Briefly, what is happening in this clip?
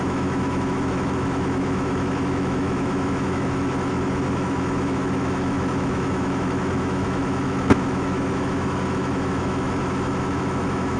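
SAMSON raspberry harvester running with a steady, unchanging machine drone.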